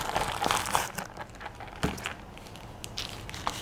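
Packaging rustling and crinkling as items are unpacked from a product box, busiest for about the first second, then a few light clicks and taps as things are handled.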